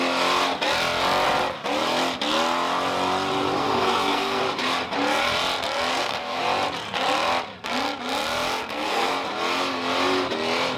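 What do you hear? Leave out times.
Ford XB Falcon's supercharged big-block V8 revving hard through a burnout, its pitch climbing and falling back again and again, with a few brief drops in level. The spinning tyres add noise underneath.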